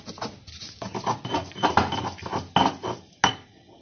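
A stone pestle grinding garlic in a volcanic-stone molcajete: a run of irregular scraping and knocking strokes of stone on stone that stops about three and a half seconds in.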